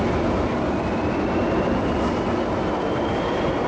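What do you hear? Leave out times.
Madrid Metro electric trains pulling out of underground stations: the traction motors whine upward in pitch as they accelerate, over steady wheel-and-rail noise.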